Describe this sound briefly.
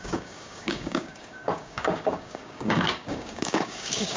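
Kitchen clatter: irregular clicks and knocks of utensils, dishes and a knife on a cutting board.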